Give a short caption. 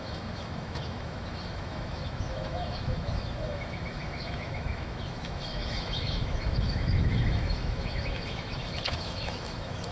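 Backyard ambience with faint bird chirps.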